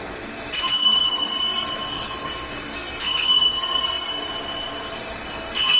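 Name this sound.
bell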